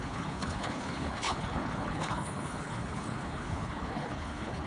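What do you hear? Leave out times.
Steady rumble of road traffic.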